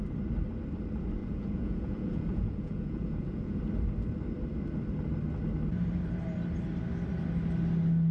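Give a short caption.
Cabin noise inside a Boeing 737-800 taxiing after landing: a steady low rumble from its CFM56 engines at taxi power and the airflow.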